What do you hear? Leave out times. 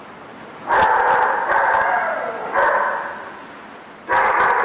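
A puppy barking in high, sharp yaps, about eight of them at uneven intervals, each trailing off in a short echo.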